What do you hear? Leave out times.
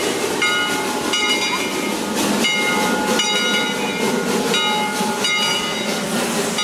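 Steam locomotive running: rhythmic chuffing over steam hiss, with steady high tones riding on top.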